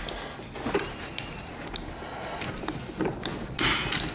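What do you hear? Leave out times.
Irregular sharp clicks and knocks of hand tools and small metal parts being handled while fasteners are taken off an AccuAir VU4 air-suspension valve manifold.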